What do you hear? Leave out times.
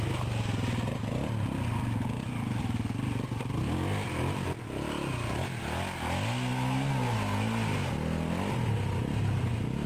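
Honda XL250R dirt bike's single-cylinder four-stroke engine running as it is ridden off-road, the revs rising and falling with the throttle.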